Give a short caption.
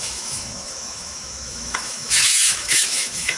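Whittling knife cutting and paring eastern white pine: sparse small clicks and short scraping cuts.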